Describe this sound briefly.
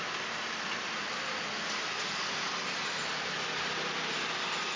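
Steady sizzling hiss from a flat-top griddle at a street-food stall, with no distinct knocks.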